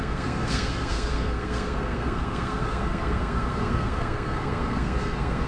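Steady low rumble of background noise with a faint, even hum above it and a few soft hisses.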